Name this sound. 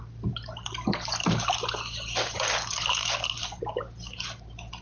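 fishing reel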